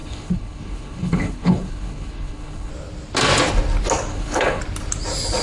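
Hard plastic parts of a dismantled Mercedes COMAND control-knob unit clicking and knocking as they are handled: a few faint clicks, then a sharper knock about three seconds in, followed by several lighter clicks and rattles.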